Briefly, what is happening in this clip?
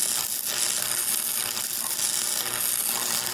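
Electric arc welding on the steel loader arm.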